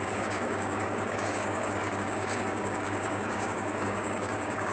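White paper being folded into accordion pleats by hand: a few faint rustles and crinkles over a steady background hiss.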